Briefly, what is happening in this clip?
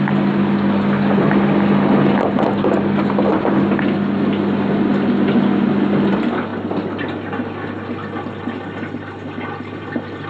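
Bosch dishwasher's pump running with water gurgling through it.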